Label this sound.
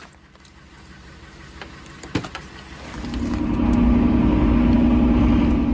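truck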